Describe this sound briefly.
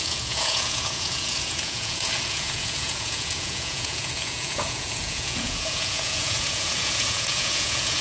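Food sizzling and frying in a hot sauté pan.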